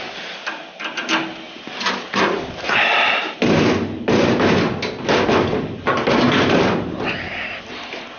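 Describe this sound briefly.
A run of knocks, thumps and clatter, about ten in all.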